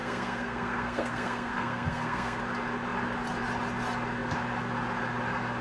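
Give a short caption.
Steady electric hum of a running microwave oven, with a few faint taps of a kitchen knife on a plastic cutting board as squid is sliced.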